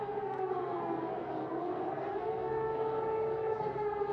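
Air-raid sirens wailing across a city, their tones slowly dipping and rising in pitch, sounding the alert for an air attack.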